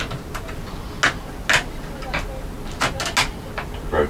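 Plastic display bezel of a Lenovo ThinkPad X230 laptop being pried off by hand: a series of sharp clicks as its retaining clips snap free. About six clicks in all, the loudest a little after a second in and again a little after three.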